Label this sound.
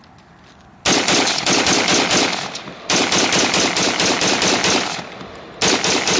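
rifle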